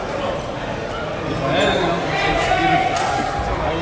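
Crowd chatter: several people talking at once in a large, echoing room, with no single voice standing out.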